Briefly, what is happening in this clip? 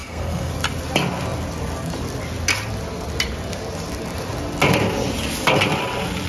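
Steel ladle and spatula clinking and scraping against a large wok while scrambled egg is scooped out.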